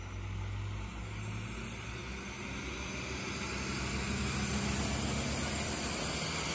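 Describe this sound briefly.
Arriva Alstom Coradia LINT diesel multiple unit passing by.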